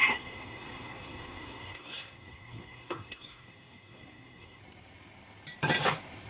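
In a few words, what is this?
spoon on pan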